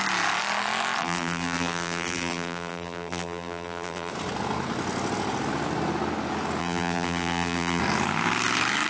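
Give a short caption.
Lifted mud-bog Jeep's engine running and revving, pitch rising and falling with the throttle.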